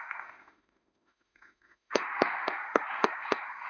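Audience applauding, heard thinly. A short patch of clapping fades out in the first second, and a fuller round with a few sharp individual claps starts about two seconds in.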